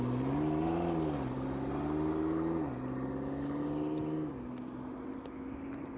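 McLaren MP4-12C's twin-turbo V8 accelerating hard. Its note climbs, then drops with each of three quick upshifts, and the engine grows fainter as the car pulls away.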